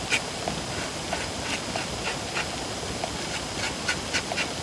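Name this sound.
safety razor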